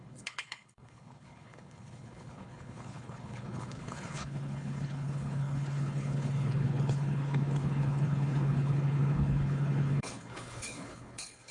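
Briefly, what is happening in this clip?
Kitchen sounds of instant noodles being prepared: packaging crinkling and pot and utensil clatter and scraping, over a steady low hum that stops and returns.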